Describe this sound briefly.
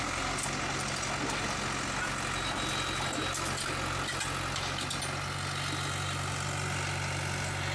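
Caterpillar mini excavator's diesel engine running steadily.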